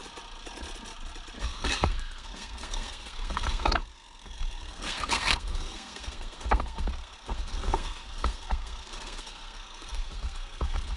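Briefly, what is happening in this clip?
A 1999 Suzuki RM250 two-stroke dirt bike running while it is ridden over rough trail, with repeated knocks and clatter from the bike over bumps.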